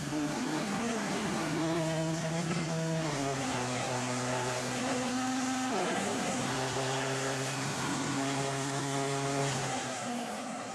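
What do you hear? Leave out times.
Tuned 5.9-litre Cummins inline-six turbo diesel in a 2006 Dodge Ram running on a chassis dyno. Its note steps up and down in pitch several times.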